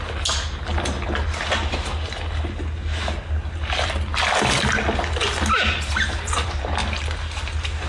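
Dishwashing in a sink of soapy water: rubber-gloved hands scrub a ceramic mug with a sponge, with small scrapes, squeaks and sloshes. About halfway through, water pours out of the mug into the sink with a splash. A steady low hum runs underneath.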